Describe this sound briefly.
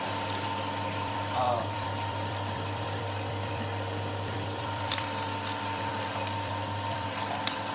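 Commercial electric meat mincer running steadily with a low, even motor hum as beef knuckle trim is fed through it and extruded as regular mince.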